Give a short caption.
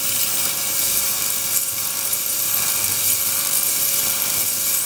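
Ultrasonic transducer running in a beaker of water: a steady hiss with a steady mid-pitched tone through it, from the driven water and its cavitation bubbles.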